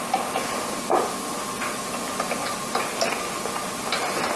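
Scattered light metallic clicks, irregularly spaced, as a wrench works the track-tension adjuster bolt on a Camso X4S snowmobile-style track; the sharpest click comes about a second in.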